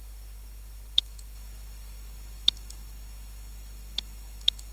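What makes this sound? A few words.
computer mouse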